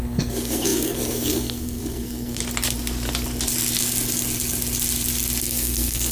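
Oil sizzling faintly in a hot non-stick frying pan as a block of kirimochi (Japanese rice cake) grills in it, with a few light clicks over a faint steady hum.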